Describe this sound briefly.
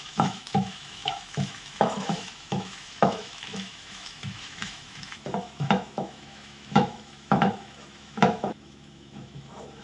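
Spatula stirring food in a frying pan.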